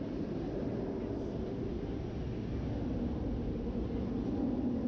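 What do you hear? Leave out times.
Water rushing and churning around a round raft on a river rapids ride, with steady wind buffeting on a body-mounted action camera. Riders' voices come through.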